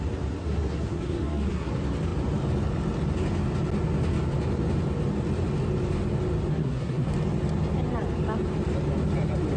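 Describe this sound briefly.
Fish deboner (meat-bone separator) running steadily with a low, even machine hum as it presses chicken meat through its perforated drum, separating the meat from bone and skin.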